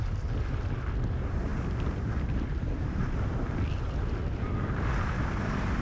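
Wind buffeting an action camera's microphone (GoPro Hero 5 Session) as the skier runs down a groomed piste, a steady low rumble over the hiss of skis sliding on the snow, which swells a little about four and a half seconds in.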